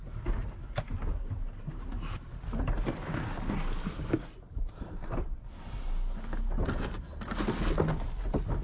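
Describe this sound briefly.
Clatter and rustle of gear being rummaged through in a small boat's cabin: plastic boxes and cases knocking and shifting, clothing and bags shuffled, while a pack of marine flares is dug out. A low steady rumble runs underneath.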